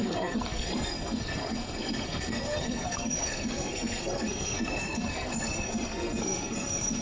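Pack mules walking on a stone path, the bells on their harness jingling in a steady rhythm, about three times a second, along with the clip-clop of hooves.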